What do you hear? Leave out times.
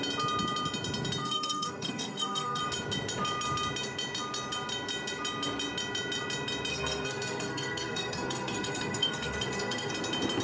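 Griswold mechanical railroad-crossing bells ringing rapidly and steadily while the crossing is activated.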